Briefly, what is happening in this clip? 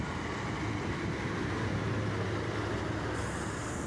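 Steady vehicle rumble and engine hum beside a rail track-laying train and its sleeper wagons.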